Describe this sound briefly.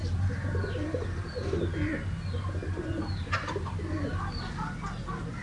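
Domestic pigeons cooing over and over, with short high chirps of small birds throughout.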